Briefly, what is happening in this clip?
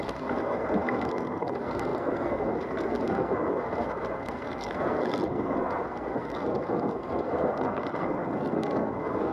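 Bicycle tyres rolling on a paved path, a steady rush with a faint steady high whine.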